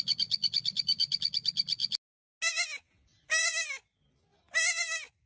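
Young goat bleating three times, short high bleats about a second apart. Before them comes a rapid, even trill of about a dozen pulses a second, lasting some two seconds.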